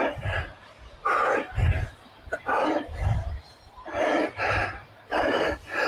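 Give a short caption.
Two people breathing hard through a set of kettlebell goblet squats.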